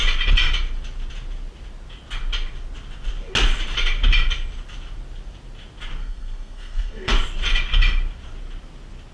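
Shin kicks striking a heavy punching bag hung from a steel bag stand: three bursts about three and a half seconds apart, each a couple of hard thuds followed by a brief rattle of the stand.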